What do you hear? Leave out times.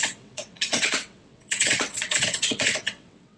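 Typing on a computer keyboard: bursts of quick keystrokes with short pauses between them.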